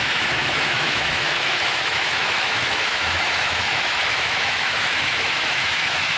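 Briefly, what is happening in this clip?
Model passenger train running through on the layout's track.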